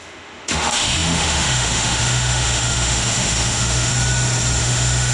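A 1967 Ford Mustang's V8, fed by a freshly rebuilt Holley 2300 two-barrel carburetor, starts up about half a second in. It catches almost at once and settles into a steady, evenly pulsing fast idle with the choke on.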